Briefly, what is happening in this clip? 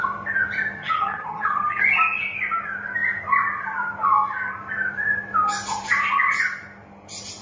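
Straw-headed bulbul (cucak rowo) singing.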